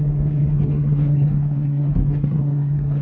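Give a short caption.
Pure stock race car engine running steadily at speed, heard from inside the car with wind rushing past.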